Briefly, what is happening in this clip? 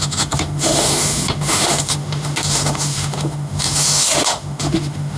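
Fiskars sliding paper trimmer cutting a photo on construction board in several rasping strokes.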